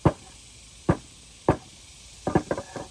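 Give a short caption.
Hard wooden knocks and clunks, about seven at uneven spacing, with short scraping sounds between some of them: wood and a hand plane being handled and worked at a bench.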